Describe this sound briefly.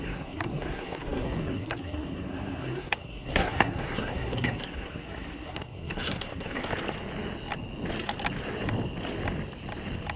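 Mountain bike riding over a dirt singletrack: tyres rolling on the dirt, with frequent clicks and knocks as the bike rattles over bumps.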